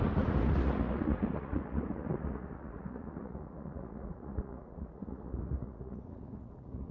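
Thunderclap: a loud crack peaking about half a second in, then a long rolling rumble that slowly dies away. A low steady tone comes in near the end.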